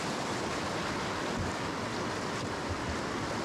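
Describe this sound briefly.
Fast, high river water rushing and churning through riffles past a small inflatable raft, with wind on the microphone.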